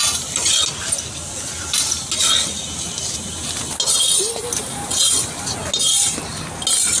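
Metal spatula scraping around a metal kadhai and tipping fried dough strands onto a metal plate: a series of short scrapes with a few sharp clinks, over the faint sizzle of hot frying oil.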